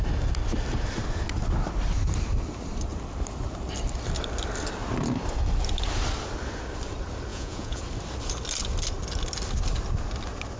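Scattered light clicks and metallic rattles of fishing gear and a phone being handled, over a low rumble of wind on the microphone.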